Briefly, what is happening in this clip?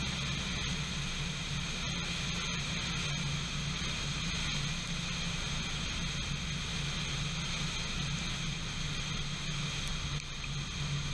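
Rotec radial aero engine running with a steady drone under heavy wind rush, heard from under the wing while the engine trails white smoke in a failure that ends in a forced landing.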